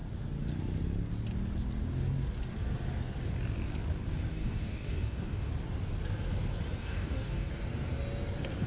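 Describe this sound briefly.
Car traffic close by.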